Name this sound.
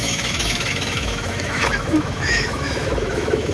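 vehicle engine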